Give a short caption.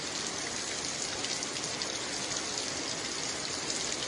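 Heavy rain pouring steadily onto a flooded street, mixed with the rush of floodwater flowing through it.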